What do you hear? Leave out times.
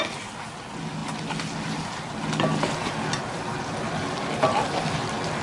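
Chicken curry sizzling in a stainless steel pan as a metal spatula stirs it, scraping through the food, with a few sharp clinks of the spatula against the pan.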